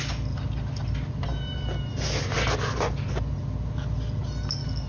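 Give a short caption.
Kittens mewing repeatedly.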